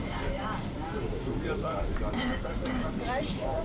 berlin, werbellinstraße: flohmarkt, imbiss - the city, the country & me: flea market, snack stall
venders and visitors of the flea market at a snack stall talking about family problems, haggling etc.
the city, the country & me: august 22, 2010
Berlin, Germany, 22 August